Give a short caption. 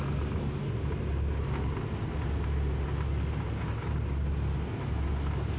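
A passenger boat's engines drone steadily at cruising speed under a continuous rush of wind and water from the hull cutting through rough sea.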